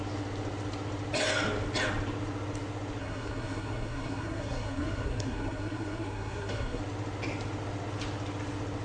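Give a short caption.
A steady low hum with several constant tones throughout.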